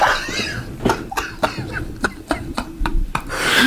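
A run of light, sharp clicks, about three a second, then a soft hiss near the end.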